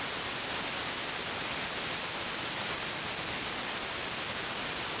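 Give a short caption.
Steady radio static: the loud, even hiss of an AM aircraft-band receiver with no signal on the channel, heard as open-squelch dead air between air traffic control transmissions. The hiss swells up just as it begins, right after a transmission ends.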